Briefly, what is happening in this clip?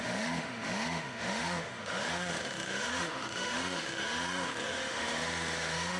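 RC model airplane motor running, its pitch rising and falling over and over as the plane flies, with rough crackling noise throughout.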